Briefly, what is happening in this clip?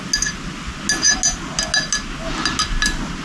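Paintbrush being rinsed in a glass jar of water.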